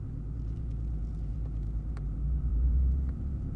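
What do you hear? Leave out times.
A 2012 Ram 2500's 6.7L Cummins turbo-diesel with a 5-inch straight-pipe exhaust, emissions deleted and on a custom hot street tune, heard from inside the cab.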